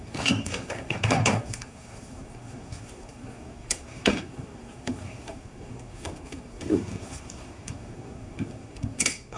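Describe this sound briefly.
Handling noise as a small closure magnet is taped into a cardstock album page.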